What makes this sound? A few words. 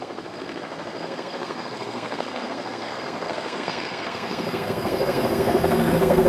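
helicopter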